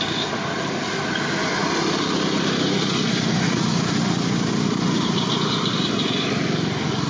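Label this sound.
traffic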